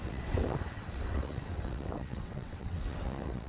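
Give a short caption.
Lockheed C-5 Galaxy flying a low pass: the deep rumble of its four turbofan engines.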